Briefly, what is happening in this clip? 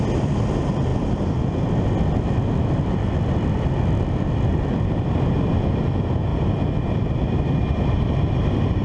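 Suzuki GSX-S1000's inline-four engine running at high road speed under heavy wind rush on the microphone.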